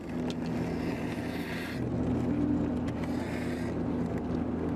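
A vehicle engine running steadily, its note shifting slightly about two seconds in, with two stretches of hissing noise over it.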